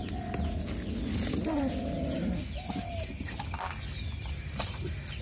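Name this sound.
animal calls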